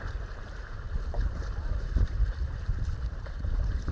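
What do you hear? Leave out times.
Gusty wind buffeting the microphone, rising and falling in strength, with choppy water lapping and splashing against a kayak hull.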